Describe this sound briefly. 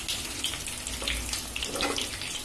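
Stuffed pointed gourds sizzling and crackling in hot mustard oil in a frying pan, with many small spattering pops; the oil is still sizzling on residual heat just after the gas is turned off. A wooden spatula moves through the pan.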